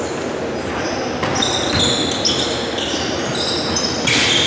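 Basketball bouncing on a hardwood gym floor as it is dribbled, with sneakers squeaking sharply on the boards as players cut; the loudest squeak comes near the end.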